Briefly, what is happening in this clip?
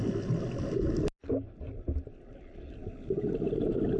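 Steady muffled underwater water noise picked up through a GoPro's waterproof case, mostly a low rumble.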